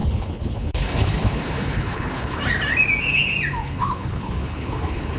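A toddler's high-pitched, wavering squeal lasting about a second, about two and a half seconds in, over a steady background hum.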